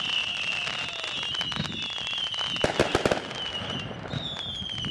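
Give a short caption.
Aerial fireworks going off in a rapid run of sharp bangs and crackles.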